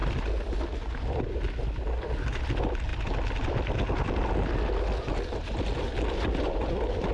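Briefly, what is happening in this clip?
Wind buffeting an action camera's microphone as a mountain bike descends a rocky trail at speed, with a steady low rumble. The tyres rumble over stones and the bike rattles and knocks throughout.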